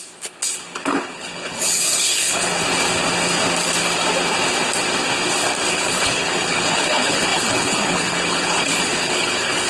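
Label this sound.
balloon inflator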